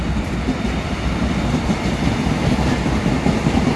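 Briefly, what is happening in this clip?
Seoul Line 1 rheostat-control electric train passing close by.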